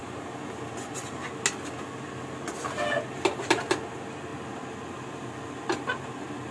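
A spatula scraping and clicking against a pan as vegetables and tuna are stirred: a few scattered clicks, bunched together in the middle and again near the end, over a steady low hum.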